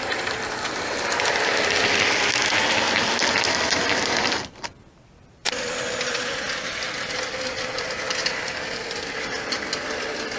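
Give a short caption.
An N gauge Class 55 Deltic model locomotive runs round the layout hauling wagons. Its small electric motor whirs steadily and the wheels click and rattle along the track.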